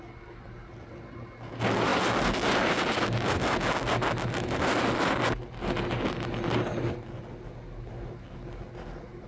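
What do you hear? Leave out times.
A steady low drone from idling trucks.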